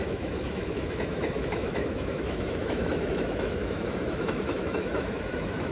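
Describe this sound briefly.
R62A subway train running on an elevated steel track, its wheels clattering over the rail joints.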